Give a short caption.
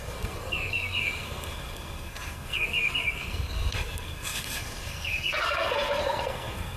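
Wild turkeys gobbling in the dark.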